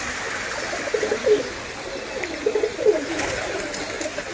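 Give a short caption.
Domestic pigeons cooing over and over in low, throaty calls.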